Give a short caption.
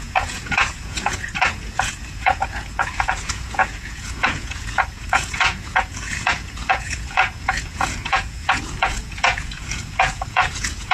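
Water buffalo cropping grass close by.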